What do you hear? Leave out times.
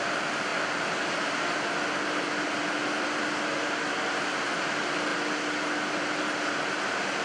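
Steady machinery noise of a running cable sheathing and winding line: an even hiss with a faint low hum, unchanging.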